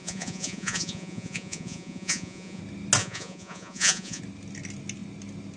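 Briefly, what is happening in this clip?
Two eggs cracked into a glass bowl: sharp taps of eggshell against the glass and the small crackle of shells being pulled apart, with the egg dropping in. A faint steady hum lies underneath.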